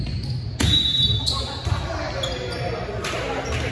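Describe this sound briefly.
Volleyball rally in a gymnasium: sharp slaps of hands and arms on the ball, and the ball hitting the hardwood floor, with echo in the hall.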